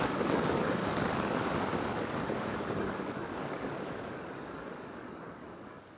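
Wind rushing over a riding motorcycle's microphone, with road noise. It fades steadily as the motorcycle slows down.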